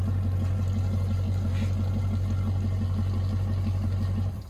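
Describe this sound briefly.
Boat's inboard V8 engine idling steadily on the trailer with water and pink antifreeze splashing out of its exhaust as it draws antifreeze through the cooling system for winterization.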